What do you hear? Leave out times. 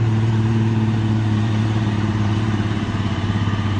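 Heavy diesel truck engine labouring up a steep climb.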